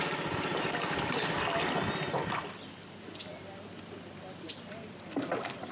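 Water splashing and sloshing as a canoe moves across the river, stopping abruptly after about two and a half seconds. It is followed by a quiet stretch with a few short knocks, the loudest near the end.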